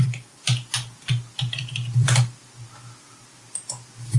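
Computer keyboard typing: about a dozen irregular keystrokes, with a quicker cluster around the middle.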